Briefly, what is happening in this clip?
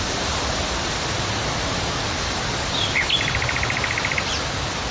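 Steady outdoor background noise with a low rumble, and a few bird calls over it.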